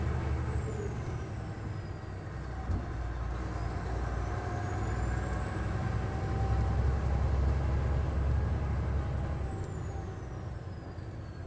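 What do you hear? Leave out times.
DAF XF 105 truck's PACCAR MX diesel engine pulling, heard from inside the cab, with a high whine that rises and falls with the revs through several gear changes.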